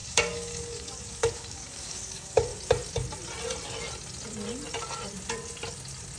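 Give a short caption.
Food sizzling in a hot pan with a steady hiss while it is stirred, the utensil knocking sharply against the pan a few times.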